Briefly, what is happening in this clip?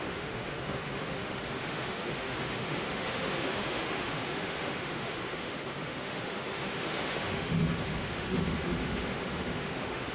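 Steady heavy rain.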